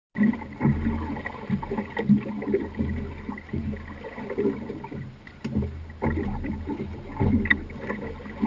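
Ambience aboard a fishing boat at sea after a moment of silence: water slapping the hull over a low rumble, with a couple of sharp clicks.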